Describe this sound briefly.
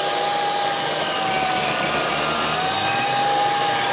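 A power cutter cutting through the steel body of an overturned railway coach: a loud, steady grinding noise.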